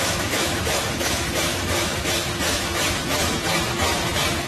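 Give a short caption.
Raw Yukon potatoes being rubbed by hand down an upright grater.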